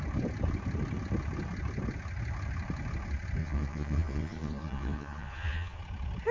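Low, gusty rumble of wind buffeting the microphone, with a short high rising-and-falling call near the end.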